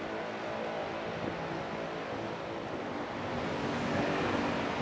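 Steady city traffic noise, swelling slightly about four seconds in.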